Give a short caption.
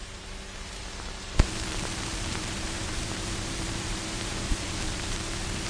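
Steady hiss and faint hum of a 1945 film's optical soundtrack.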